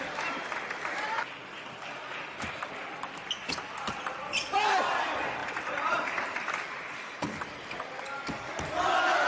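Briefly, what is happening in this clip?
Table tennis rallies: the celluloid ball clicking sharply off bats and table. Between points there are stretches of voices shouting and cheering.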